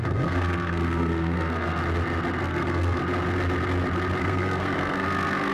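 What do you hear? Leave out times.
Onboard sound of a race car's Suzuki Hayabusa 1300 inline-four motorcycle engine through an Akrapovič exhaust, driven hard.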